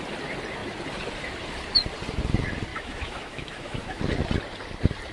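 Steady wash of small sea waves surging against the rock cliff below, with a few light knocks and clicks from handling the spinning rod and reel through a cast.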